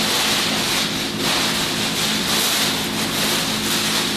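Plastic grocery bag rustling and grocery items being handled, in a few soft scraping swells, over a faint steady hum.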